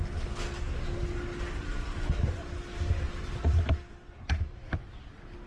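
Low rumbling handling noise from a camera being carried along, with several sharp knocks between about two and four and a half seconds in, after which the rumble drops away. A faint steady hum runs underneath.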